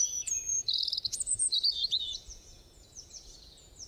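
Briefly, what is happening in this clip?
Small songbirds chirping and singing in short bursts of quick, high chirps.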